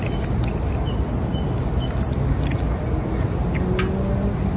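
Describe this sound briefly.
Chewing with small clicks and smacks from picking French fries out of a paper carton, over a steady low background rumble.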